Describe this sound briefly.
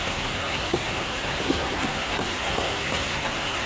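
Cleaver knocking on a wooden chopping block as a fish is scaled and cut.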